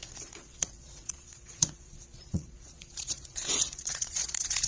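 A Magic: The Gathering collector booster pack's foil wrapper crinkling as it is cut open with a knife, starting about three seconds in and growing busier toward the end. Before that, a few light clicks of cards being handled.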